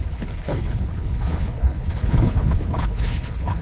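Low road rumble inside the cab of an electric Tesla Cybertruck driving a rough off-road trail, with scattered knocks and rattles as the truck is jostled.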